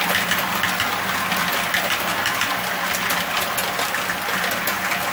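HO-scale model train rolling along Kato Unitrack, its wheels making rapid, irregular light clicks on the track, over a steady low hum.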